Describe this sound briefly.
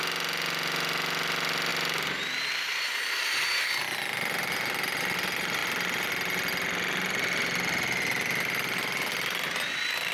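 Bosch 16 kg electric demolition hammer running steadily as its chisel breaks a concrete floor.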